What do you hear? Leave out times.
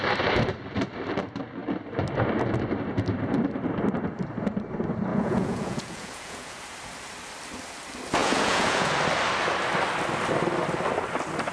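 Thunder from close lightning strikes with rain.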